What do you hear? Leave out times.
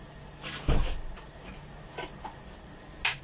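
Kitchen handling clatter.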